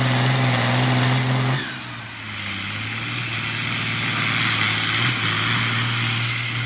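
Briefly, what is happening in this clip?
Diesel pulling tractor under full load pulling a sled.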